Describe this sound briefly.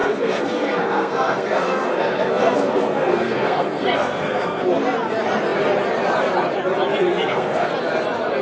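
A roomful of people chatting at once: a steady hum of overlapping conversation, no single voice standing out.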